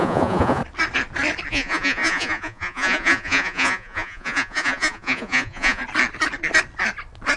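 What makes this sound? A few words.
duck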